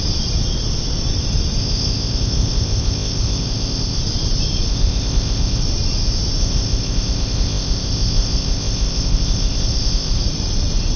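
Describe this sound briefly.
Night-time rainforest insect chorus: cricket-like insects trilling steadily in several high pitches.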